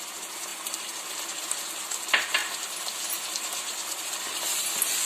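Masala gravy sizzling steadily in a non-stick kadai, just after lemon juice has been poured into it, with a brief knock about two seconds in.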